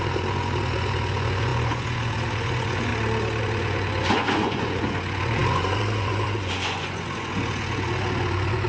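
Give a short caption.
JCB backhoe loader's diesel engine running steadily, its pitch rising and falling several times as it revs to work the front loader bucket.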